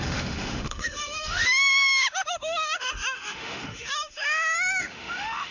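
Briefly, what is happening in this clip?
Two riders, a teenage boy and a woman, screaming and yelling wordlessly as a slingshot ride flings and spins them. The screams are high and come again and again, some of them long and held, with wind rumbling over the microphone in between.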